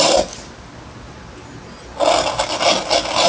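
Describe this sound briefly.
Small carving gouge pushed by hand through beech, paring shallow grooves: faint short scraping cuts.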